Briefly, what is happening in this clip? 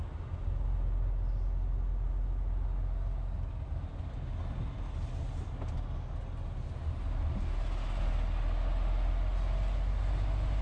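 MAN TGX 470 truck heard from inside the cab.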